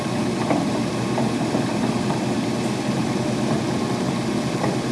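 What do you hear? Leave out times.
Hollander beater running with a steady churning drone, with frequent irregular clunks as fabric scraps run into the mechanism while the beater roll is lowered. The clunks are the sign that the roll is getting close enough to beat the fabric, the point at which to lower it more slowly.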